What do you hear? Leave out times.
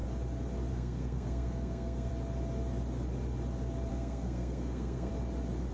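Airliner cabin noise: a steady low drone of engines and cabin air, with a faint higher whine that keeps breaking off and returning.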